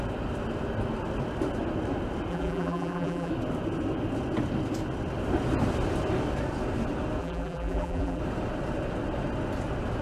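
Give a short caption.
Cab-end running noise inside a TTC streetcar travelling along street track: a steady rumble of steel wheels on the rails with a hum from the motors.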